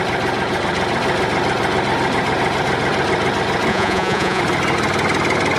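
Heavy-vehicle engine sound for a wheel loader, running steadily with a rapid, even pulse.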